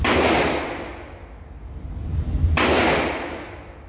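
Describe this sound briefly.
Gunshots echoing in an indoor shooting range.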